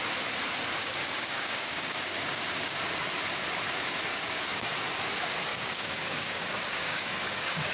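Heavy rain falling steadily, an even hiss of rain on water and ground, with a few sharp ticks of drops landing close by.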